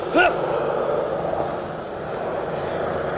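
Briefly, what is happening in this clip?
Skateboard wheels rolling over concrete, with repeated sharp clacks of the board hitting the ground as tricks are popped and landed.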